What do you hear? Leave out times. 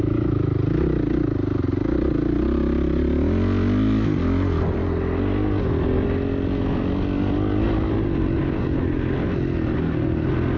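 Off-road dirt bike engine running hard under racing load, its revs rising and falling again and again as the throttle is worked and the gears are changed.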